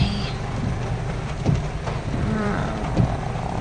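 Inside a Toyota Yaris's cabin in the rain: the low, steady drone of the small car's engine, with a soft knock about every second and a half from the windshield wipers.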